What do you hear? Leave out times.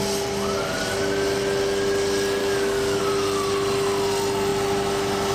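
Palfinger PK32080 knuckle-boom crane operating on its truck: the engine and hydraulic pump run steadily while the boom unfolds.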